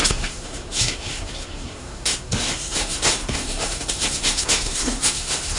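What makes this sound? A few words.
brush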